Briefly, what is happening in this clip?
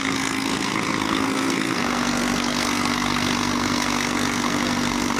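A piston aircraft engine idling steadily.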